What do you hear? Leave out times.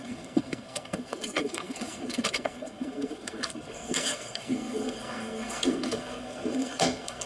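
A small pointed tool and fingers prying an adhesive-backed aluminium faceplate off a portable radio: faint scraping and rubbing with scattered sharp clicks and ticks, a few of them louder.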